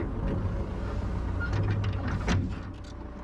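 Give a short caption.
Ford 7600 tractor's diesel engine and a 7-foot brush hog running steadily while mowing tall grass.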